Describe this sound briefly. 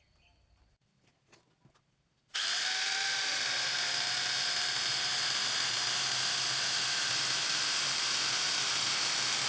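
Corded angle grinder fitted with a chainsaw bar attachment, running and cutting into a wooden plank to thin it down.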